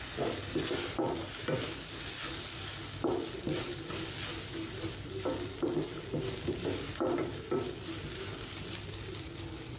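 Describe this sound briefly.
Wooden spatula stir-frying cluster beans with freshly added grated coconut in a stainless steel kadai: repeated scrapes and knocks against the pan over a steady sizzle.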